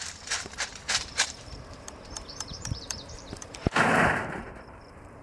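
A run of sharp clicks and taps from a metal tape measure being handled along a 3-inch PVC pipe. A louder rush of noise about half a second long comes just before four seconds in.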